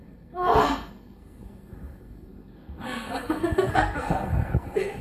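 A person's voice making breathy, non-word sounds: one sharp breath or gasp just under a second in, then a few seconds of breathy, muffled vocal noise from about three seconds in, with light low bumps.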